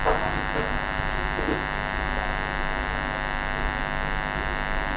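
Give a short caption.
Steady electrical buzz with many evenly spaced tones, the constant background hum of the recording.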